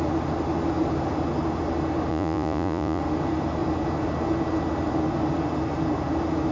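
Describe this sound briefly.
Steady cabin noise of a Boeing 737-800 in flight: its CFM56-7B jet engines and the airflow make a constant drone with several steady low hums.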